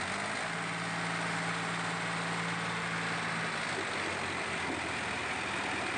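Two diesel tractor engines running hard and steadily under load as the tractors pull against each other on a chain in a tug-of-war.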